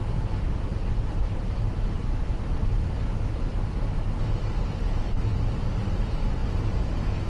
Vanderbilt University - inside an office with HVAC
Recording of the HVAC inside a university office
Tennessee, United States, 16 March 2020